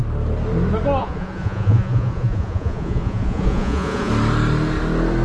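A car engine running with a steady low hum, its pitch rising slowly from about three and a half seconds in as it accelerates. A brief voice comes about half a second in.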